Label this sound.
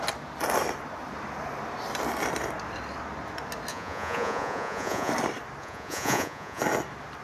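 noodle slurping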